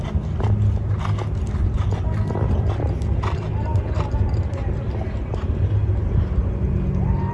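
A horse trotting on sand arena footing: faint, irregular hoof thuds over a steady low rumble. A thin sustained tone begins near the end.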